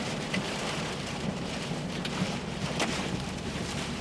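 Heavy rain pelting a car's roof and windshield, heard from inside the cabin as a dense steady hiss. A few sharper hits stand out, over a steady low hum of the car on the road.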